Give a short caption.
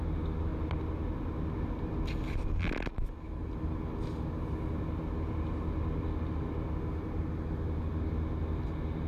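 Airliner jet engines droning steadily as heard inside the cabin in flight, with a strong low hum.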